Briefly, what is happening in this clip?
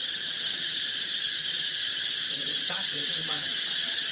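A steady high-pitched hiss, unchanging throughout, with faint distant voices now and then.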